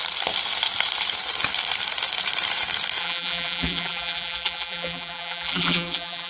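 A saucepan of stewed dried cowpea leaves in tomato-and-onion sauce simmering on the stove, sizzling with a steady crackle of small pops as the sauce cooks down. There is a brief louder clatter about five and a half seconds in.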